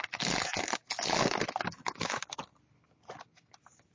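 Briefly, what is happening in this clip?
Baseball card pack wrapper being torn open and crinkled.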